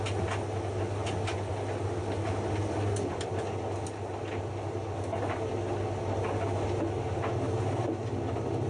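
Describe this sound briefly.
Hotpoint Futura HF8B593 washing machine tumbling wet laundry while it heats the water for a 90 °C cotton wash. The drum motor hums steadily under frequent short knocks and splashes of the load dropping and sloshing in the drum.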